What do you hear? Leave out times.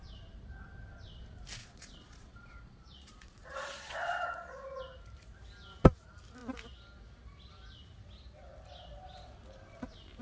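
Backyard birdsong.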